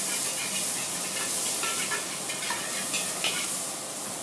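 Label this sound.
frying oil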